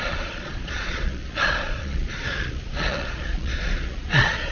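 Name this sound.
breathing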